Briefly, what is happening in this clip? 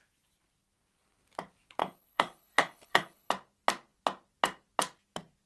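Carving axe chopping into a stick of wood held upright on a chopping block.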